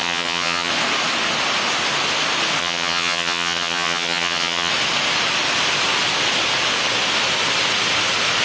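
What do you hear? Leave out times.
Heavy rainstorm: a steady, unbroken rush of rain on the roof mixed with rainwater pouring down through openings in the ceiling.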